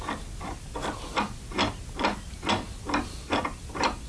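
Regular clicking, about two clicks a second, from a drill press vise's threaded drive screw being turned by hand to move the jaw. The clicks grow louder about a second in.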